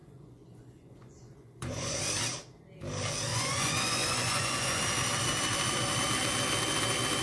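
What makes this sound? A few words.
electric drill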